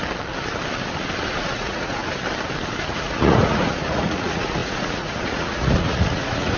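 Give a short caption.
Heavy rain pouring steadily on a tent.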